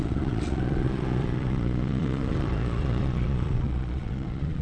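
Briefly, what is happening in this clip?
A motor vehicle engine runs steadily on the move, a continuous low rumble with road and wind noise.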